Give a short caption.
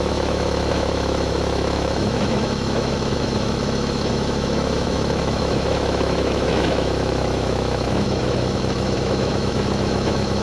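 Motorcycle engine running on the road, with wind and tyre noise.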